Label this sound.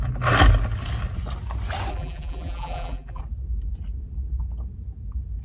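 plastic cup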